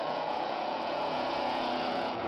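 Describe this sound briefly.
Engines of demolition trucks racing on a speedway track, running loud and steady, with pitch shifting slightly as they speed up and pass.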